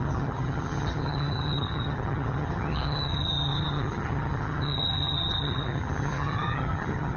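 Adult cat growling in warning at kittens, guarding its food, with a short rising yowl about two-thirds of the way through. Three thin, high, steady whistles, each under a second, sound over it earlier on.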